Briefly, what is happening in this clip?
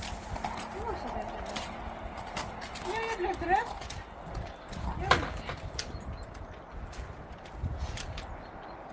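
A horse's hoofsteps on packed snow as it is led up to a horsebox ramp, with a soft human voice coaxing it now and then.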